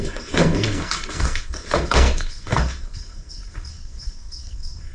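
Footsteps on old wooden floorboards: several heavy thuds and knocks in the first three seconds, then the steps grow quiet. A faint high chirp then repeats a few times a second.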